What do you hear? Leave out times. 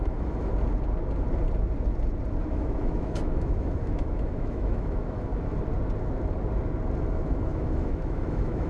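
Steady road noise of a Jeep Cherokee XJ at freeway speed on Cooper Discover A/T3 all-terrain tires with about 10,000 miles on them: the tires humming on the pavement, mixed with wind rushing in through a leak in the left door.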